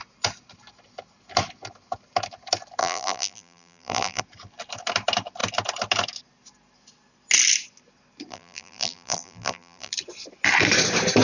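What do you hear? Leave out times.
Irregular small clicks, taps and clinks of a screwdriver and loose screws as the screws are taken out of a laptop's plastic bottom cover.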